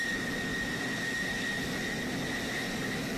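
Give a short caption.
F-16 fighter jet engines running at taxi power: a steady high whine over a broad rushing noise.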